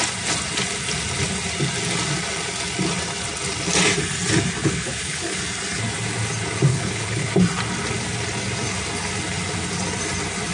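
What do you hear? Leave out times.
Eggs and chicken pieces sizzling in a frying pan as a plastic spatula stirs and scrapes them, with many short scraping knocks.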